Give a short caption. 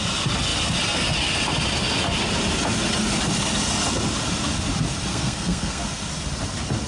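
Steam locomotive hissing steam.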